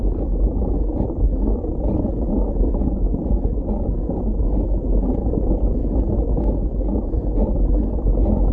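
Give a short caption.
Steady, muffled rumble of wind on the microphone and mountain-bike tyres rolling over a dirt road, with faint clicks and ticks from the bike.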